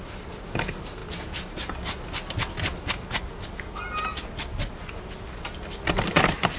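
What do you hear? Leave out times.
Wooden hive frames being pried loose and lifted out of a beehive with a metal hive tool: a quick run of sharp clicks and creaks, a short squeak.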